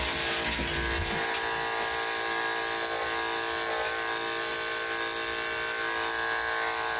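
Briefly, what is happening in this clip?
Corded electric dog-grooming clippers run with a steady hum as they clip a Maltese's leg coat.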